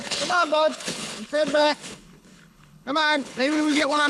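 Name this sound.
dog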